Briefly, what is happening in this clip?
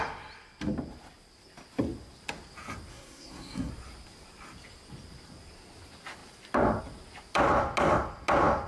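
Hammer nailing a timber frame together.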